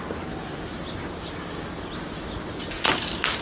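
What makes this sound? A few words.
air rifle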